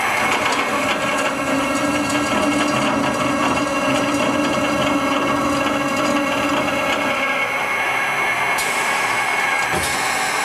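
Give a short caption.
Scotchman CPL 315 HFA automatic cold saw running, its 180-tooth black oxide blade turning at about 18 to 20 RPM and cutting 9/16-inch threaded rod in a test cut. A steady mechanical whine of several tones.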